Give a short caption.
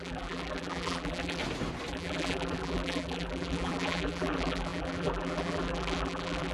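A vehicle driving over a rough, rocky dirt track, heard from inside the cabin: a steady low rumble with irregular rattling and knocking as it goes over the bumps.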